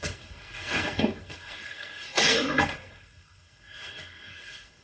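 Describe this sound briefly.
Soft shuffling movement sounds of a person getting up and moving about a small carpeted room.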